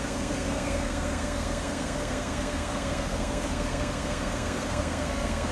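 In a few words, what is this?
road traffic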